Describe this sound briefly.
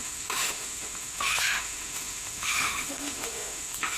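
Food frying in a sac tava, a utensil scraping and tapping against the metal pan now and then: a few sharp clicks and short scraping strokes over a steady high hiss.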